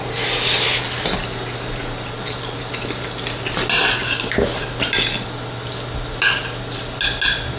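Metal spoon clinking and scraping against a white ceramic bowl while scooping chilli con carne and rice. A sharp clink about four seconds in is the loudest, followed by several lighter clinks over the next few seconds.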